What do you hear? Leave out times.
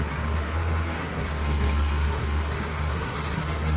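Diesel truck engine idling steadily.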